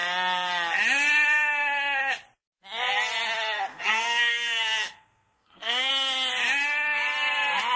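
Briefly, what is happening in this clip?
Sheep bleating over and over, each call wavering up and down in pitch, in runs of two or three calls with brief pauses between them.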